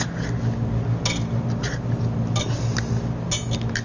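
A wire whisk scraping and tapping against a small plastic cup and a stainless steel mixing bowl while softened gelatin is scraped out: a few faint, scattered clicks over a low steady hum.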